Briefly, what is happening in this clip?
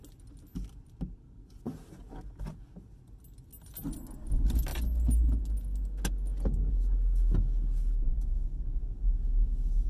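Keys jangling and a few sharp clicks.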